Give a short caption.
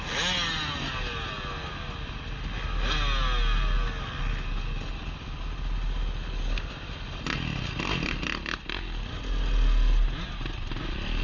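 Dirt bike engines running at idle, blipped up and down several times.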